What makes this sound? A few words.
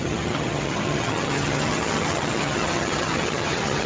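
weir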